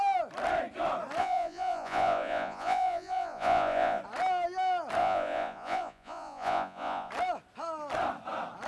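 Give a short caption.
A platoon of Marine recruits shouting a military chant in unison: loud, short syllables in a quick, even rhythm.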